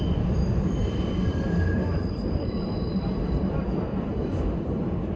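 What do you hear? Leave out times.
Budd R32 subway car heard from inside, running at speed with a steady loud rumble of wheels on rail.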